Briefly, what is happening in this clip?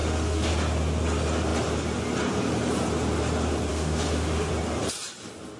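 A machine motor runs with a steady low hum.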